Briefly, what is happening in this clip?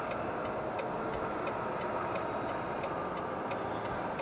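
A vehicle's turn-signal indicator clicking steadily inside the cab while it turns, over the steady hum of the engine and tyres.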